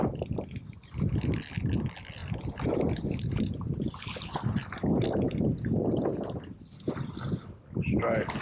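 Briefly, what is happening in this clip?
Water sloshing and gurgling against the rocky bank of a fast, muddy river, in uneven surges.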